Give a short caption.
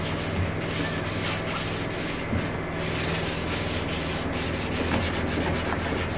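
Wet sanding of a primed steamer-trunk lid by hand with a small piece of sandpaper: quick, continuous back-and-forth rubbing strokes.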